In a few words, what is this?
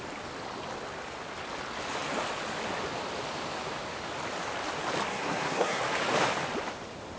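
waves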